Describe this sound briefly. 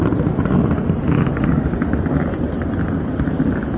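Ambience of a busy train-station concourse: many footsteps and indistinct crowd voices, a steady mix throughout.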